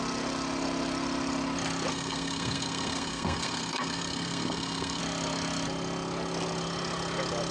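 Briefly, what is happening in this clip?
A pry bar is worked into a car door's seam, giving a few sharp metal clicks and knocks.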